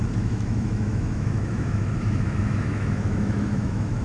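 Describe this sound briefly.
A steady low engine drone.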